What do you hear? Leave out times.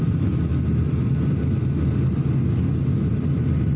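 Jet airliner cabin noise in the climb after takeoff.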